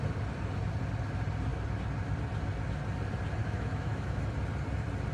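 Norfolk Southern open-top coal cars rolling slowly past at close range: a steady low rumble of steel wheels on rail. The uploader takes the train to be empty.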